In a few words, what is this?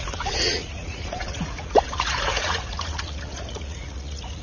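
water splashing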